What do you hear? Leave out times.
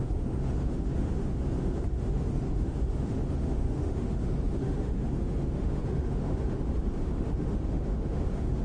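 Outboard motor of an aluminium fishing boat running at speed.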